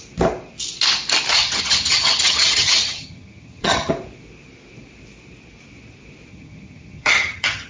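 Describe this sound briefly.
Wooden pepper mill twisted by hand, grinding in a quick run of crackly clicks.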